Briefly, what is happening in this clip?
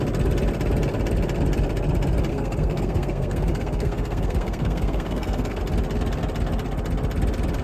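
David Brown RAF aircraft tug's petrol engine idling steadily.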